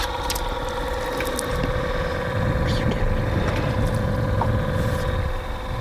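A boat motor running steadily, a constant whine over a low rumble, with a few light clicks and knocks scattered through.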